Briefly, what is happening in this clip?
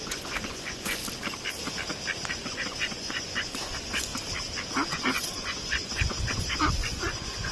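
Black domestic ducks calling in quick runs of short, repeated quacks, over a steady high-pitched background hum.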